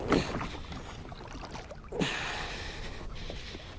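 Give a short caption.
Water splashing and sloshing at the side of a kayak in irregular bursts as a blue catfish, held in lip grippers, is let back into the water.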